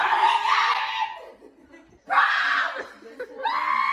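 A group of girls shrieking and laughing in greeting, in two bursts: a long one at the start and a shorter one a little past two seconds in.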